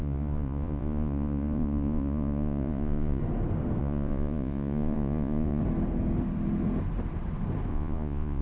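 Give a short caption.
Renault Clio 182's 2.0-litre four-cylinder engine running hard, heard inside the cabin over road and wind noise.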